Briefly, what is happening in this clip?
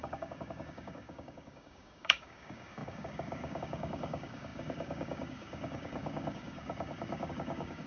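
Ashford e-Spinner electric spinning wheel's motor and flyer whirring steadily as dog hair is spun into yarn.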